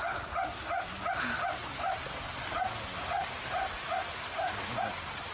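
A dog barking over and over at an even pace, about three short barks a second, stopping shortly before the end.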